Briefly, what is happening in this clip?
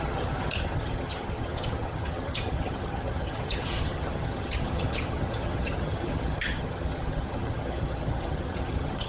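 Close-miked eating of pizza: chewing with scattered wet mouth clicks and smacks, a few of them sharper and louder, over a faint steady background hum.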